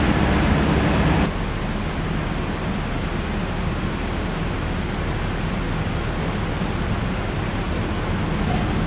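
Steady, even rushing noise of outdoor air, with no distinct events. About one and a half seconds in it drops slightly and loses a low hum, at a cut in the footage.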